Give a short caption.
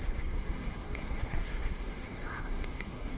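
Water lapping against a small boat's hull under a low rumble of wind on the microphone.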